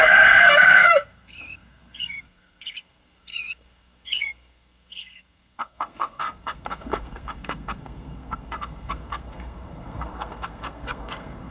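A rooster crows once, loudly, for about a second and a half near the start. A few faint bird chirps follow, then from about halfway on hens cluck in quick short notes.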